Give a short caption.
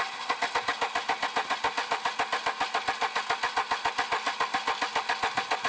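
Volvo 740 petrol engine being cranked by its starter motor on a cold start after six years of sitting.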